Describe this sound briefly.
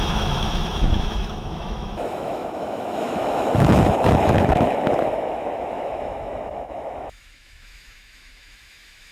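Seawater rushing and breaking over the deck of a Volvo Ocean 65 racing yacht driving through heavy seas.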